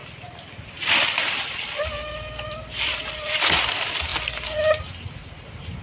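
A faint rooster crowing: one long call held at a fairly steady pitch for about three seconds. Around the middle there is a sharp click, and just before the call a brief rustle.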